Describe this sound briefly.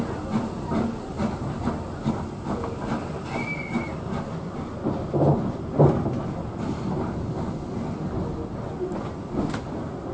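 Steam-hauled heritage train on the move, with rumble and clatter from the wheels and carriage and a hiss of steam.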